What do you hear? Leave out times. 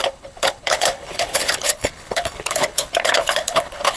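Thin aluminium beer can being pierced and cut into strips: a run of irregular sharp clicks, snips and crinkles of the thin metal.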